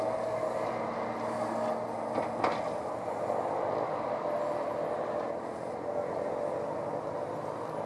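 Steady low mechanical rumble with a faint hum, like distant road traffic, slowly fading. Two sharp clicks come about two and a half seconds in.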